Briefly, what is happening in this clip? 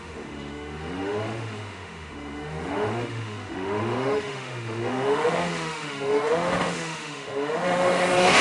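Toyota MR2 Turbo's engine being revved hard in short repeated blips, each one rising and falling back, about six in a row.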